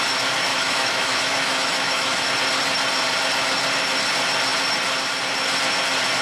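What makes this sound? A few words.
metal lathe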